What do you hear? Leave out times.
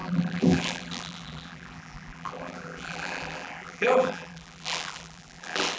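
Plywood sheet being shifted and knocked into line on a 2x4 wooden frame on a concrete floor: irregular wooden knocks and scrapes.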